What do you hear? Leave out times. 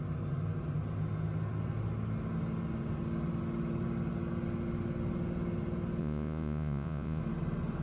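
Turbo-diesel pickup engine heard from inside the cab, pulling hard under load while towing a trailer up a steep grade from a near stop, at part throttle.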